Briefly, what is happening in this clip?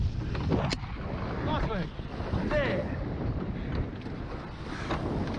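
Wind buffeting the microphone over the rush of water along a rowed surf boat's hull, with the oars working through the water.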